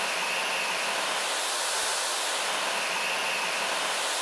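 Small see-through turbojet engine running steadily: a continuous rushing hiss with a wavering high whine over it.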